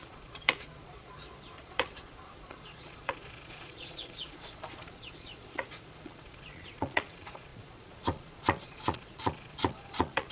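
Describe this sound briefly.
Kitchen knife blades knocking on a wooden chopping block as ingredients are cut.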